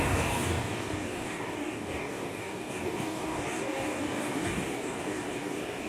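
A train running along the track: a steady rushing, rumbling noise with the clickety-clack of wheels over the rails, loudest at the start.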